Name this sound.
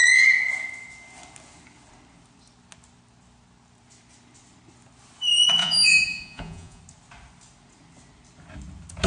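stove door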